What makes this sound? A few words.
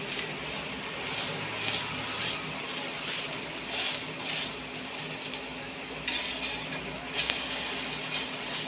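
spatula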